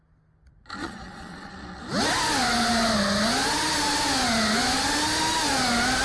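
FPV quadcopter's brushless motors: a low steady whine starts about half a second in, then the throttle comes up and the whine jumps up in pitch and runs loud, rising and falling in pitch with the throttle as it flies.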